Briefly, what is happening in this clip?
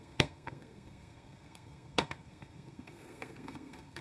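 Scattered light clicks and taps of a small screwdriver on the two battery screws in the plastic underside of a Lenovo ThinkPad T440p.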